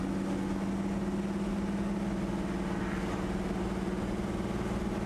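Cammed 1984 Chevy C10 truck engine running steadily as the truck cruises, heard from inside the cab.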